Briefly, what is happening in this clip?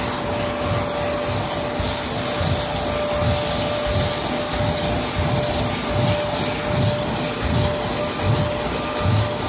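Kärcher carpet-cleaning machine running with a steady motor whine and vacuum rush as it works over the carpet.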